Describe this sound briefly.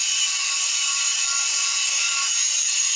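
Angle grinder's abrasive disc grinding along a steel weld seam.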